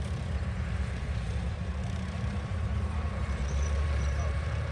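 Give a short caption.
Tanks driving across a dirt arena: an M51 Sherman.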